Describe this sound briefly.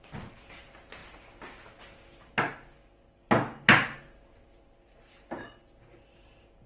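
Kitchen knife cutting a carrot on a plastic cutting board.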